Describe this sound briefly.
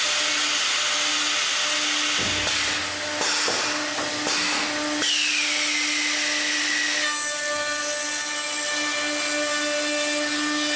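The two 5-horsepower high-speed router motors of a CSR-750CNC stair router running at a steady whine while their dovetail bits rout housings into the left and right stair stringers.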